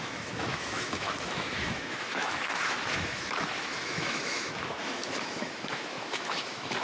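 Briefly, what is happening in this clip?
Footsteps on a gravel trail at a walking pace, irregular steps.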